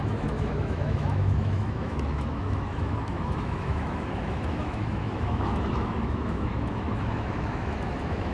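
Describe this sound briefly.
Street ambience beside a busy road: steady passing car traffic mixed with people talking nearby.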